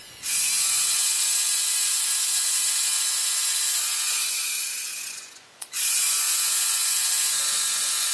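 3Doodler 3D pen's filament-feed motor running while it extrudes plastic, a loud mechanical whirring in two long runs with a brief stop between them.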